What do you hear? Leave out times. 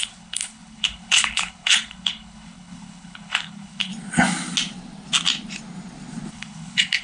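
Drag knob of a Daiwa Laguna LT 1000 spinning reel being unscrewed.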